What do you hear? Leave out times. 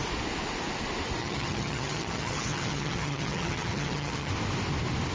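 Surf breaking and washing up the shore, with wind rumbling and buffeting on the microphone; a couple of brief sharper bumps stand out.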